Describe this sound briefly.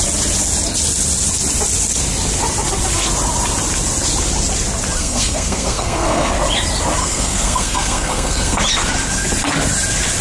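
A few short, sharp animal calls or squeaks over a steady background hum.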